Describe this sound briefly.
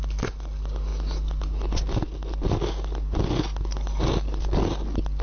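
Close-up biting and chewing of a molded block of frozen honey ice: irregular crunches and cracks as pieces break off and are chewed, over a steady low hum.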